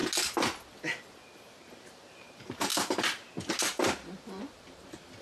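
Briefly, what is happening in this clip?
Clicks and knocks from homemade adjustable-height stilts and their metal frames as the height is raised while standing on them. The clicks come in several clusters of a few strokes each, with short pauses between.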